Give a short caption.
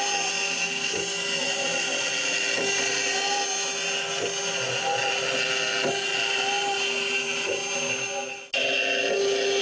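CNC router's 80 mm, 2.2 kW three-phase spindle running under load, milling a deep cut with coolant flowing.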